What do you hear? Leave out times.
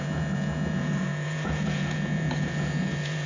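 A steady low electrical hum, with faint soft rustles and a few light clicks as fingers work milk powder and egg together into a crumbly dough in a china plate.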